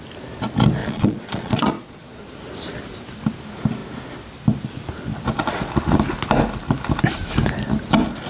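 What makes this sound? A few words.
chisel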